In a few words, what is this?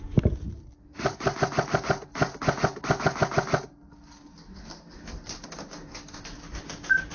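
airsoft gun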